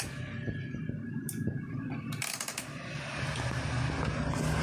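Sharp clicks and rattles of multimeter test leads and a power cord being handled, a few single clicks and then a quick cluster, over a steady low rumble that grows louder toward the end.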